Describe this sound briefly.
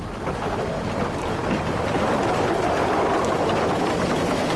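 Shay #5, a 1905 geared steam locomotive, pulling passenger cars across a steel girder bridge.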